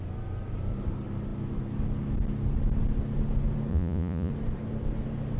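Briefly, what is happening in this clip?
Outboard motor pushing a loaded fishing skiff at speed, with water rushing past the hull and heavy wind buffeting the microphone.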